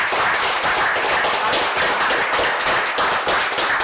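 Audience applauding, loud and steady clapping from many hands.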